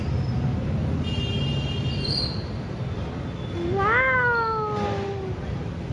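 A cat meowing once, one long call that rises then slowly falls, about four seconds in, over a steady low rumble. A brief high steady tone sounds about one and a half seconds in.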